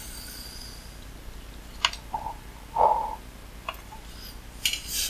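Light clicks and soft knocks from a printed circuit board being handled and turned over in the hand, its component leads and edges tapping.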